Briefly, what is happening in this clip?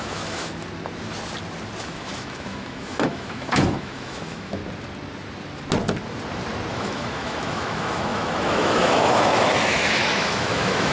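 Rain gear rustling and zippers being pulled as rain pants, a rain jacket and a backpack are put on, with a few sharp clicks along the way.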